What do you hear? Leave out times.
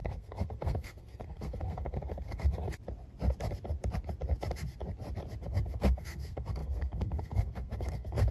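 Pen nib scratching across textured paper, writing Chinese characters by hand: a continuous, irregular run of short scratchy strokes with brief pauses between them.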